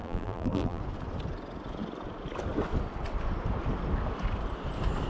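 Wind buffeting the microphone over the rush of river water, a rough uneven rumble with a few small ticks scattered through it.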